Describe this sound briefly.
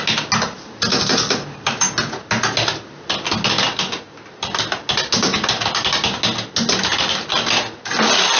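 ANT Esports KM580 gaming keyboard being typed on: quick runs of key clicks broken by short pauses.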